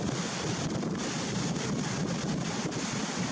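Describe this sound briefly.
Rough surf: a steady rush of waves breaking, with wind buffeting the microphone.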